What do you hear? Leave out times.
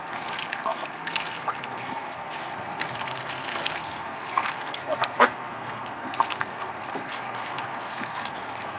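Water lapping, splashing and trickling in a plastic kiddie pool, stirred by a white Pekin duck and her ducklings swimming.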